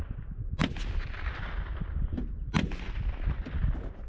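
Two rifle shots about two seconds apart, each a sharp crack followed by an echo that fades over about a second.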